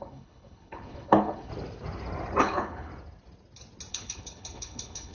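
Small hot sauce bottle being shaken and tapped over a spoon to get the sauce out: a rapid, even run of light clicks, about six a second, starting a little past halfway. Two soft rustles come before it.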